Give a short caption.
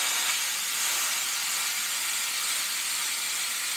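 Plasma cutter (ESAB/Thermal Dynamics Cutmaster 40) cutting metal freehand.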